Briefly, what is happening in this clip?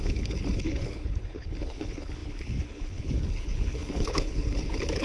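Mountain bike riding fast down a rough, rocky dirt trail.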